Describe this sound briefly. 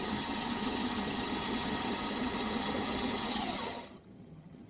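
Hercus PC200 CNC lathe spindle running at 3000 rpm with a steady high whine during a screw-cutting pass on a brass part.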